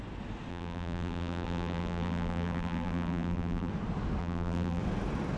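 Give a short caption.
Busy city-road traffic.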